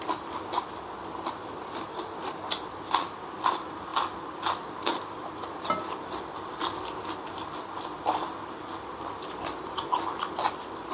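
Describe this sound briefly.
Close-miked mouth eating sounds: wet chewing and lip smacking, heard as many irregular clicks over a steady background noise, from a person eating fried noodles and spicy chicken feet.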